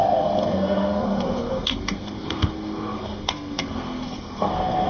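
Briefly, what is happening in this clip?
Hobby knife scraping and prying printed pewter parts off a PLA sheet, giving sharp scattered clicks and ticks as the blade catches the firmly stuck metal.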